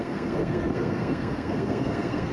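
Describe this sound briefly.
Segway personal transporter's electric drive whining in several steady tones that drift up and down in pitch as its speed changes, over a rough rumble of wind and wheels.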